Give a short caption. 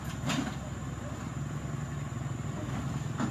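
Heavy diesel earth-moving machinery running steadily, with many irregular sharp metallic clanks and knocks.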